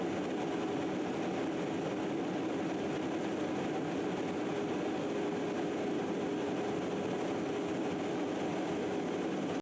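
Steady drone of aircraft engines and airflow in flight, with a steady hum in it, cutting off abruptly just before the end.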